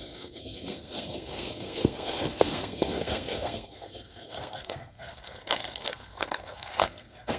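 Footsteps shuffling through dry leaf litter close to the microphone: a run of rustles and crunches, with sharper crackles near the end.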